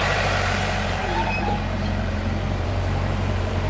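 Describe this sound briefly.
Heavy diesel engines running steadily: an Eicher tipper truck idling close by while an Escorts backhoe loader digs and swings a load of soil.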